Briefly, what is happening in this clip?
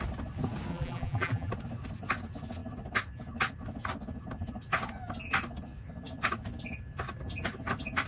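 Kitchen knife cutting okra on a wooden chopping board.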